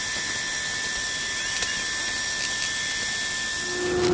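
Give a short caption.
Portable line boring machine running, its boring bar turning and cutting steel inside a hitch bore.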